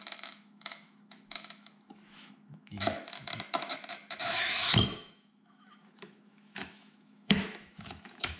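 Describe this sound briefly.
Manual rail tile cutter on a ceramic subway tile: light clicks and rattles as the carriage is set.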